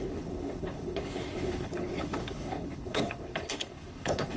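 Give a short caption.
Tennis string being woven through a racquet's main strings and pulled through by hand, with rubbing and a brief squeak as the string slides through, and light clicks of handling on the racquet and stringing machine.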